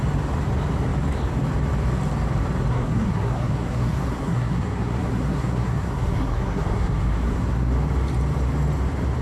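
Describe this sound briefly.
Engine of heavy road-construction machinery running steadily, a constant low drone with no change in speed.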